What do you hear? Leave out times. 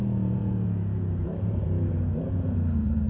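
Yamaha MT-10's crossplane inline-four engine running under way, its pitch sinking slowly as the bike eases off.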